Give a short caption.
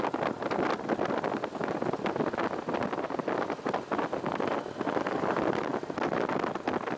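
Motorcycle riding at road speed: wind buffeting the camera's microphone with a constant rapid flutter, over the motorcycle's running noise and tyre roar.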